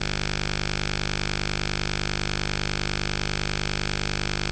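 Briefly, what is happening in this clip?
Steady electrical hum with a layer of hiss and no programme sound: the blank audio track of a Betamax recording that has no sound.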